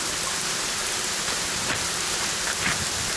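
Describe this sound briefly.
Heavy rain falling with a steady hiss.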